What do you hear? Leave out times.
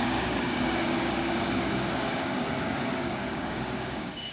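JCB backhoe loader's diesel engine running steadily while it works the gravel.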